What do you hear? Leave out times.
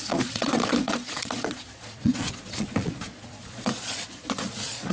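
Bare hands slapping, spreading and rubbing wet mud to plaster a floor.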